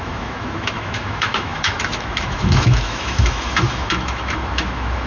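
Irregular light clicks and taps of a screwdriver working on the metal frame of a sliding screen door while its adjustable top piece is tightened.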